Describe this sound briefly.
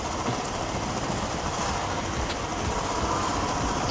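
Motorcycle engine running as the bike rides along, with steady wind and road noise on the rider's camera microphone.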